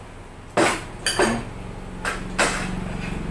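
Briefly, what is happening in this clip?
Spoons clinking and scraping against ceramic bowls and plates during a meal: a dozen or so light, separate taps and clinks.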